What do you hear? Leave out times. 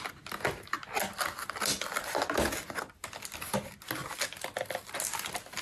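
A boxed toy's packaging being cut and pulled open by hand: plastic and cardboard crinkling and tearing.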